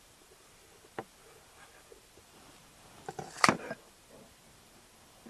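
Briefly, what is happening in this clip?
A few scattered sharp clicks and knocks from a small hand tool being handled and set down at a wooden pastry board.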